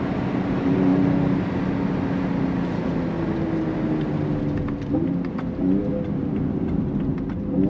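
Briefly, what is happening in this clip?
Inside the cabin of a 750 hp BMW X3 M.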